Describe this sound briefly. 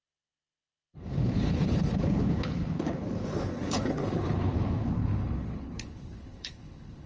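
Skateboard wheels rolling on concrete, with several sharp cracks of the board popping and landing, cut by two brief silences.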